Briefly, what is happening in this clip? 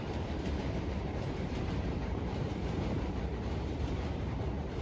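R33/R36 Redbird subway train moving along the elevated platform.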